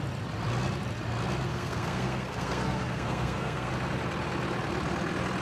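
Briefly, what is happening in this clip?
Ford 9000 pulling tractor's turbocharged diesel engine idling with a steady low drone.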